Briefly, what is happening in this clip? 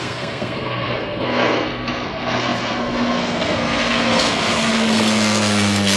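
Avro Lancaster's four Rolls-Royce Merlin piston engines droning as it flies low past.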